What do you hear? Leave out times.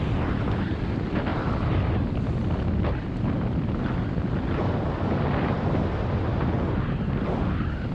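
Loud, steady wind noise buffeting the microphone of a GoPro Hero 7 Black action camera.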